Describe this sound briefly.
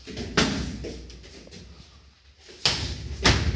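Strikes landing during kickboxing sparring: gloved punches and kicks thudding against guards and shin guards.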